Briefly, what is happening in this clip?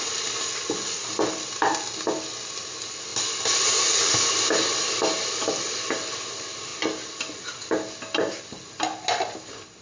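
Ground onion, tomato and chickpea paste sizzling in hot oil in a pan while a utensil stirs it, scraping and knocking against the pan over and over.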